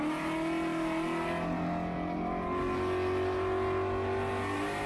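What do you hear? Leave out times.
Race car engine heard from inside the cockpit under hard acceleration.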